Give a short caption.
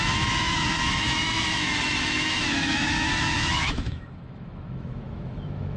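FPV quadcopter's brushless motors and propellers whining, the pitch wavering with the throttle.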